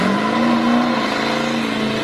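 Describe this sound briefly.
Ford 6.4-liter Powerstroke V8 turbo-diesel revved again and again, its note climbing and falling with each rev.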